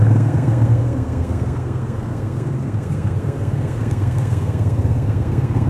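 Diesel-electric locomotive approaching at low speed, its engine giving a steady low rumble that takes on a faint rhythmic throb near the end.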